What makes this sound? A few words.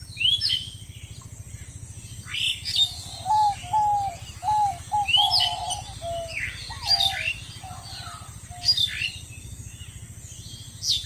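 bird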